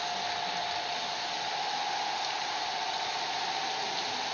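A motor running steadily at idle: a constant whine over an even hiss, with no change in speed.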